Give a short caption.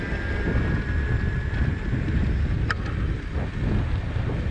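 Wind buffeting the microphone of a handlebar-mounted camera on a moving bicycle, a steady low rumble mixed with tyre and road noise.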